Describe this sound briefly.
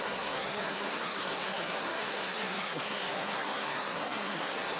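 Steady rushing of a creek running high and fast, swollen with snowmelt and rain after a thaw.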